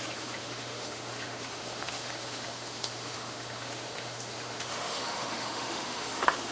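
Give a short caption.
Pholouri batter balls deep-frying in a pot of hot oil: steady, quiet sizzling with faint crackles, over a low steady hum.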